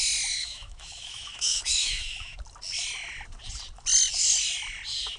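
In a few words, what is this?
starling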